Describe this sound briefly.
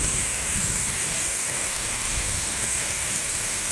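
Steady rushing of a waterfall cascading over rock ledges into a pool.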